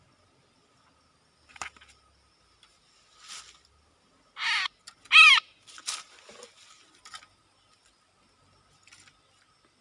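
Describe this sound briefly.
A bulbul caught in a wire trap cage giving two loud, harsh squawks as it is grabbed, with sharp clicks and rattles from the wire cage being handled before and after.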